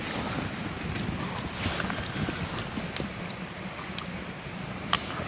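Dogs and a walker moving about on a dirt woodland trail: footsteps and rustling in the undergrowth, with a few sharp clicks.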